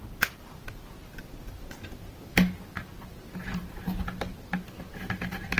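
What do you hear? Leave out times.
Plastic toy helicopter being handled.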